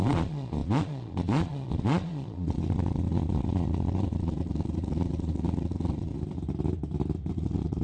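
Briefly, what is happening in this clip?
Mazda 20B three-rotor rotary engine in a 1993 RX-7 idling steadily after a completely cold start.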